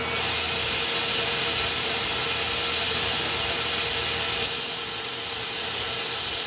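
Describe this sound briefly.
Tormach PCNC mill running an end mill through aluminum, cutting a circular pocket.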